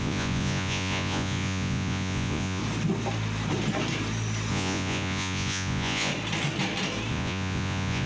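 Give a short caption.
Small tracked excavator's diesel engine running steadily as it digs.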